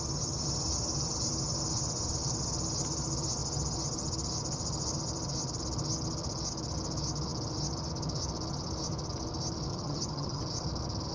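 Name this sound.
cicada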